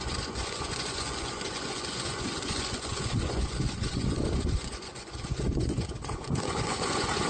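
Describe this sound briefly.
Phantom Fireworks Pixie Dust fountain burning with a steady hiss of spraying sparks.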